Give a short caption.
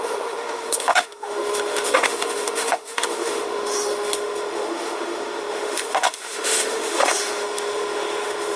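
Hand-held cutter snipping thin wooden craft sticks into short pieces.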